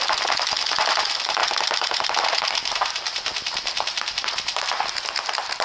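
Several paintball markers firing rapidly, a dense stream of sharp pops. It thins out to scattered shots about two and a half seconds in.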